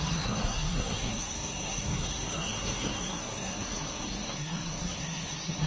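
Night insects, crickets among them, chirring in short high trills over a steady hiss. Near the end there is one brief low thump.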